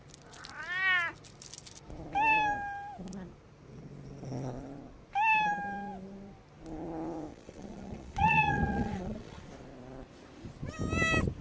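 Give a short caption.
A domestic cat meowing over and over.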